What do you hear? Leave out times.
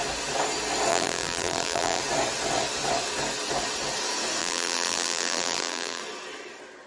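Electric hand mixer running steadily, its beaters whipping a thick mix of chilled shea butter, coconut oil and olive oil in a bowl.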